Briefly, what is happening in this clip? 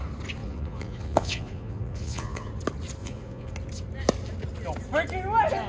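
Pickleball paddles hitting a plastic pickleball in a rally.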